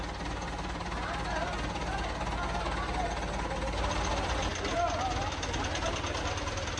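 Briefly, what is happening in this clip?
Diesel engine of an ACE 14XW mobile crane running steadily under a hubbub of many voices.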